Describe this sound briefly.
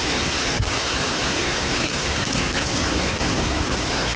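Steady rain falling on a lake, leaves and grass, an even patter with scattered sharper drop hits.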